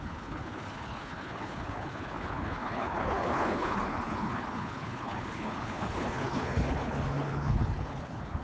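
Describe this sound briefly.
Street traffic.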